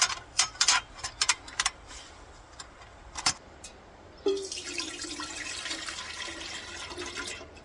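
Sharp metal clinks as a folding steel pot support is set onto a stainless folding camp stove. Then water pours from a bottle into an enamel percolator for about three seconds, starting about four and a half seconds in.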